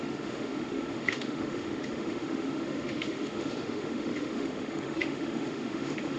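Water simmering in an electric frying pan under a steaming whole fish, a steady bubbling with a few small pops and drips as soy sauce is poured over the fish.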